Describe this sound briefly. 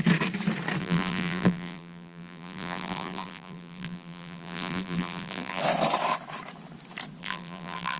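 Handling noise around a portable butane camping stove as it is lit.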